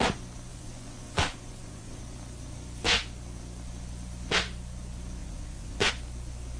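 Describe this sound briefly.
Taekwondo uniform (dobok) snapping sharply with each block, punch and kick of the Taegeuk 2 form.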